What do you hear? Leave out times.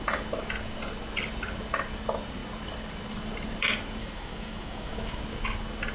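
Computer mouse clicking at irregular intervals, sometimes several clicks close together, over a steady faint electrical hum.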